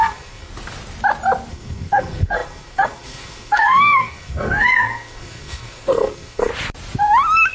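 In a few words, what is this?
cat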